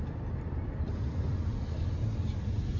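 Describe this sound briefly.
Road noise inside a moving car: a steady low rumble of engine and tyres.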